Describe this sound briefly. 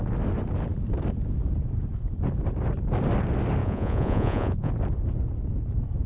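Wind buffeting a helmet-mounted camera's microphone during a mountain bike ride, a constant heavy rumble with irregular rattling and crunching from the bike rolling over loose rocks.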